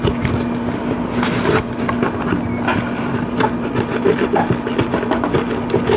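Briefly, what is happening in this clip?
Cardboard shipping box being opened by hand.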